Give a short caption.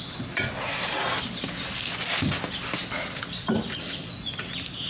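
Old brake pad being wiggled out of a brake caliper: irregular metal scraping, clicks and clinks as the pad and its backing plate rub and knock against the caliper.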